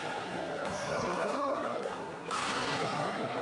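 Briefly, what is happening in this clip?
Badminton rackets hitting the shuttlecock in scattered sharp smacks during doubles play, echoing in a large hall over the steady chatter of spectators.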